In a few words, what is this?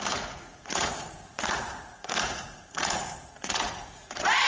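children's group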